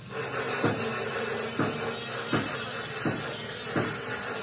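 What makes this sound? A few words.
hammer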